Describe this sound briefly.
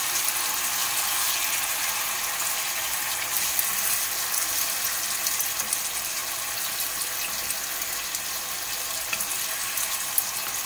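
Chicken adobo simmering and sizzling in a frying pan in its soy-vinegar braising liquid, a steady hiss with a few faint clicks as a wooden spatula stirs the pieces.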